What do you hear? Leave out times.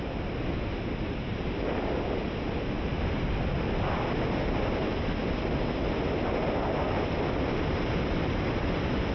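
Airflow rushing past a camera riding on a 3.6 m RC glider in flight.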